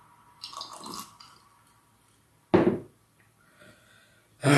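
Close-miked wet eating sounds as fufu and slimy okra soup are eaten by hand: soft squishing about a second in, then two loud, sudden wet mouth sounds about two seconds apart.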